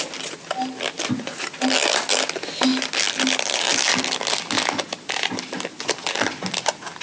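Cardboard toy blister packaging crinkling and tearing in irregular crackles as it is forced open, the pack resisting.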